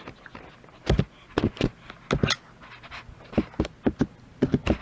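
Computer keyboard keys clicking as a password is typed: a few scattered keystrokes, then a quicker run of them near the end.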